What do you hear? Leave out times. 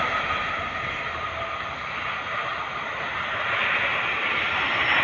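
Traffic passing on a concrete toll road.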